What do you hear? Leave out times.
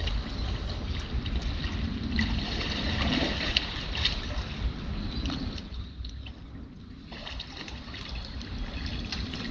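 A shallow river flowing and trickling.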